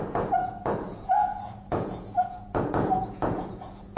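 Stylus writing on an interactive display's screen: a quick string of taps and pen strokes, several with short squeaks.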